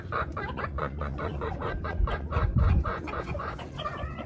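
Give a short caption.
A flock of blue and black Ameraucana chickens clucking.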